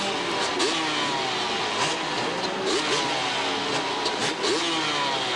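Several two-stroke motocross bikes racing together, their engines revving up and down in overlapping rising and falling notes.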